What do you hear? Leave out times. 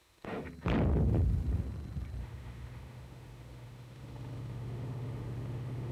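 81 mm mortar fire.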